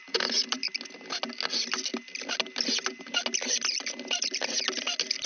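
Cordless drill driving wood screws down through pine boards: a dense, continuous run of rattling clicks with a thin motor whine behind it.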